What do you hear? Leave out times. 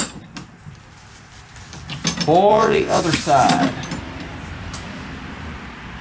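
Sharp metallic clicks and clinks of bolts, washers and nuts being handled and started by hand on a tow-behind spreader's brackets.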